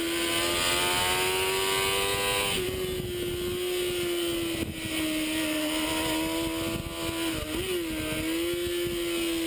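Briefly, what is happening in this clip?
Sport motorcycle engine running hard at high revs on track, its pitch rising and falling as the bike accelerates and slows through the corners.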